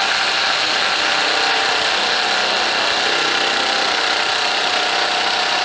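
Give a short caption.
Kobalt 24V XTR high-torque cordless impact wrench on its high setting, hammering steadily as it drives a 1-inch auger bit into a pressure-treated 6x6 wooden post.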